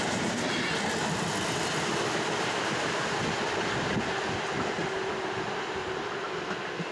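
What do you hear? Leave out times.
PKP EP09 electric locomotive and its passenger coaches passing through a station at speed.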